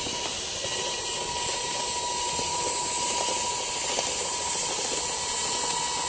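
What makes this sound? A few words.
electric motor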